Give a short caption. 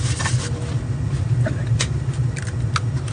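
Eggs being cracked and the shells pulled apart over a frying pan, heard as scattered light clicks and taps over a steady low hum.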